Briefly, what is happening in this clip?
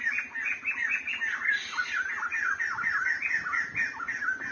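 An animal calling.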